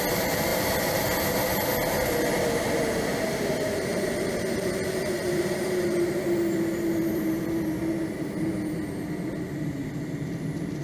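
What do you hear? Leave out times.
Swiwin 170B model jet turbine heard from on board in flight, with air rushing past.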